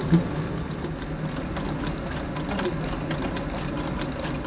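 Heavy-duty patcher sewing machine stitching an ice-hockey skate boot: a fast, irregular run of light mechanical clicks.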